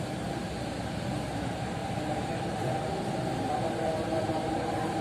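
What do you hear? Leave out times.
Delhi Metro train running slowly through an underground station, heard from inside the carriage: a steady rumble of wheels and running gear with a faint humming whine from the motors.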